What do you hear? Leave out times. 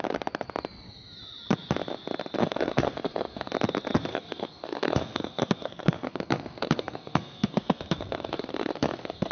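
Fireworks display: a dense run of sharp bangs from aerial shells bursting, one after another without pause.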